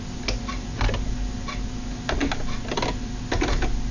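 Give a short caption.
Keys of a SafeType vertical keyboard being pressed slowly, one at a time, as irregular, isolated keystroke clicks with uneven gaps. This is halting, hunt-and-peck typing on a first attempt at the keyboard.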